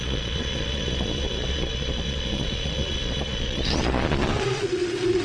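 Rekon 10-inch FPV quadcopter's motors idling with a steady high whine. About three and a half seconds in, the throttle comes up: the pitch sweeps upward as the drone lifts off, and the propellers settle into a louder buzzing tone that wavers up and down in pitch.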